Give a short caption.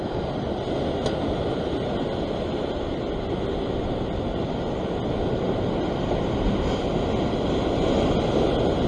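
Ocean surf breaking and washing in a steady rush, with wind rumbling on the microphone.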